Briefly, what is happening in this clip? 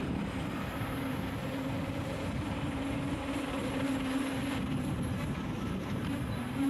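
SNCB double-deck electric train rolling slowly along the platform with a low wavering drone from its running gear and drive.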